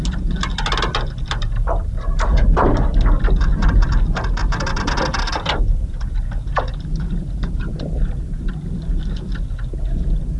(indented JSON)
{
  "title": "Šlavantai, Lithuania - Frozen pond slowly melting",
  "date": "2020-12-21 17:00:00",
  "description": "Contact microphone recording of a frozen pond at melting temperature. Four microphones were used and mixed together. Various ice cracking sounds are heard together with gushes of wind blowing along the surface.",
  "latitude": "54.16",
  "longitude": "23.66",
  "altitude": "144",
  "timezone": "Europe/Vilnius"
}